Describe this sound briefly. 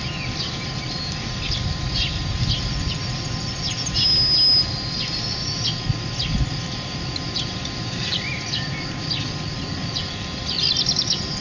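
Small birds chirping and singing on and off throughout, short high calls with a few longer trills, over a steady low background noise.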